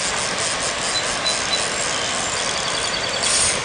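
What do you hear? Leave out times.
Creek water flowing steadily over a rocky bed, a constant rushing hiss.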